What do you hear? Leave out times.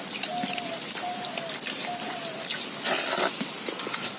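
Eating by hand: fingers working rice and curry against steel bowls and chewing, heard as soft clicks and squishes.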